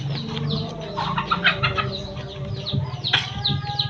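Chickens clucking, with many rapid, short high chirps and a longer call about three seconds in, over a low steady hum.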